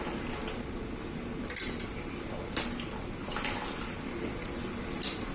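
A lemon squeezed by hand over a pot of lentil broth: about five soft, short squelches and drips, roughly one a second.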